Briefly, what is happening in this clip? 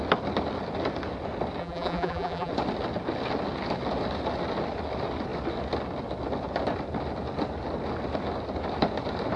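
Steady rain falling on a sailboat's deck, with rainwater running off the deck into the open fresh-water tank filler.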